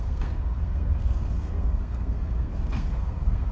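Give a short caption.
Steady low rumble of wind buffeting the microphone.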